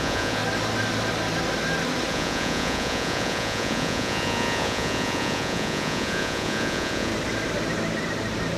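River water rushing over rapids: a loud, steady wash of white-water noise. A few faint high whistles are heard above it about halfway through.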